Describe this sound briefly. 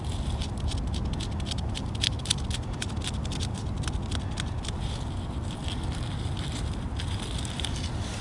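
Knife blade scraping and shaving thin dry kindling sticks, with small clicks of wood being handled.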